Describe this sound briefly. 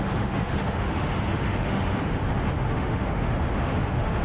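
Heavy wind and road rush at highway speed on a 1991 Kawasaki Voyager touring motorcycle, with little engine note showing through.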